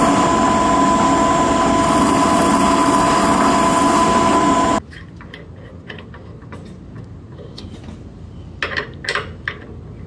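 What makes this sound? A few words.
drill press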